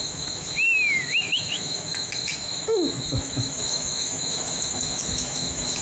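Crickets chirping steadily in a continuous high drone. About a second in comes a short high whine that rises and falls, followed by a few sharp clicks and a brief low falling sound.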